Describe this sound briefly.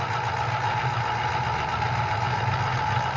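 Electric citrus juicer's motor running with a steady hum as an orange half is pressed down on its reamer cone.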